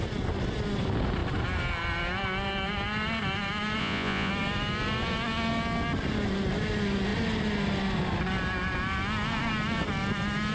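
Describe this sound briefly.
Onboard sound of a ROK shifter kart's 125 cc two-stroke engine at race pace, its note climbing through the revs and falling back again and again as it works through the gears and into the corners.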